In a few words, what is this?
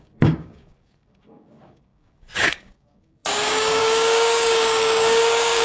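angle grinder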